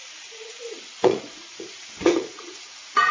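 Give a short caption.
Chopped green vegetables frying in a metal wok on a gas stove: a steady sizzle.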